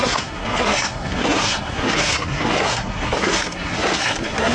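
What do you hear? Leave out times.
Heavy rain.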